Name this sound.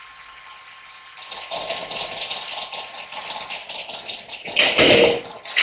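filing cabinet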